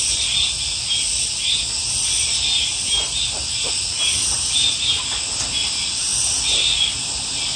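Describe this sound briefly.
A steady, high-pitched insect chorus with a pulsing rhythm, over faint scraping and tapping from a wooden stick working dry potato starch through a fine mesh sieve into a steel basin.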